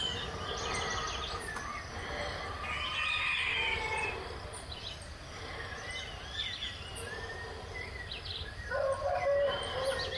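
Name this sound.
birds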